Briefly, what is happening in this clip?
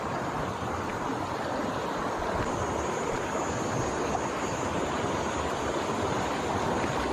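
Shallow rocky stream rushing over stones and small cascades, a steady rush of water.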